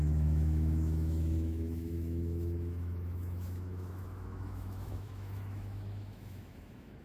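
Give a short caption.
Engine of a passing motor vehicle.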